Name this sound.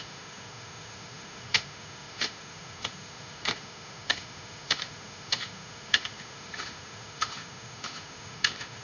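taps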